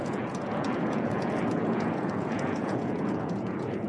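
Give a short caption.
Kawasaki T-4 jet trainers of the Blue Impulse team passing overhead.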